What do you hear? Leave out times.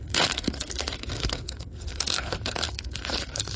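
Wrapper of an Upper Deck AEW trading card pack being torn open and crinkled by hand.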